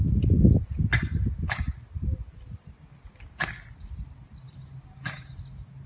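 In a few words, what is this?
clothing swish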